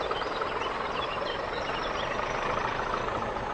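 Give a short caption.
A pair of English Electric Class 20 diesel locomotives opening up to full power as they haul a train away.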